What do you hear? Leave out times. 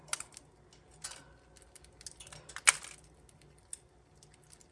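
Budgerigar pecking at a seed cookie held in the fingers: irregular small clicks and cracks of the beak on the seeds, with a few sharper clicks, over a faint low hum.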